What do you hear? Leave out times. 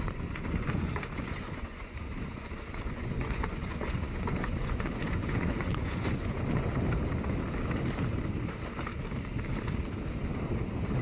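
A mountain bike descending a dirt trail at race speed: wind buffeting the camera microphone over the tyres rumbling on the dirt and a constant clatter of the bike rattling over bumps.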